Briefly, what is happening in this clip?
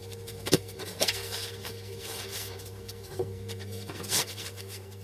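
Paper rustling and sliding on a table, with scattered light clicks and taps from small wooden and metal jig parts being handled, over a steady low hum.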